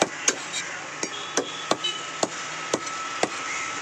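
Heavy curved butcher's cleaver chopping goat meat on a wooden chopping block: a steady run of sharp chops, about two a second.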